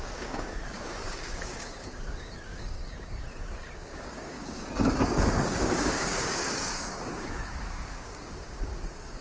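Sea waves washing against a rock ledge, with one wave breaking and splashing up sharply about four and a half seconds in, the loudest moment. Wind buffets the microphone throughout.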